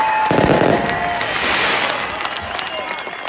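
Fireworks exploding: a bang right at the start, then a rapid run of cracks about half a second in, followed by a crackling hiss that fades away.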